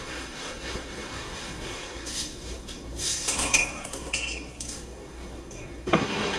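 Ceramic cups and glass kitchenware clinking as they are handled and set down on a countertop, with a few sharp, briefly ringing clinks near the middle and a duller knock near the end.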